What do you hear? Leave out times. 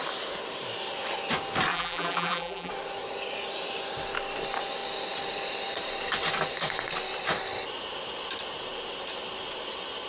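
Steady high whine and hum of a TIG welding setup running, with steel tubing pieces clinking and clattering on a metal bench at intervals.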